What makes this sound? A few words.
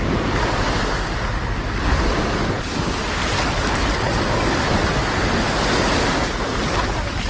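ocean waves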